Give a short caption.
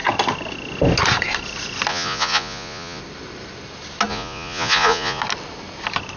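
Nail polish bottles and their caps being handled and set down: scattered light clicks and taps, in clusters.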